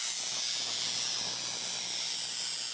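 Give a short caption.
Homemade Tesla coil running: a loud, steady hiss and buzz of corona discharge powering a corona motor.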